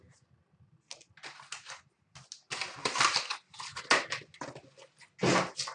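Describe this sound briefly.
Packaging of a hockey card box being torn open and handled: a series of irregular rips and crinkles of plastic wrap and cardboard.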